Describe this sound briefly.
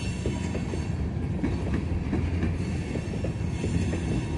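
Freight cars of a passing train rolling by: a steady rumble of steel wheels on the rails, with high-pitched wheel squeal coming and going.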